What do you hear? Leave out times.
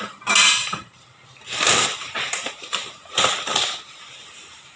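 A nonstick frying pan knocking and clattering on a gas stove's metal grate as it is set down and shifted, several separate knocks.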